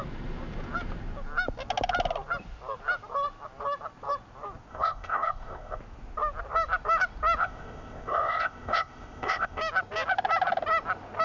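A flock of Canada geese honking: many short calls in quick, overlapping series, with brief lulls between bouts.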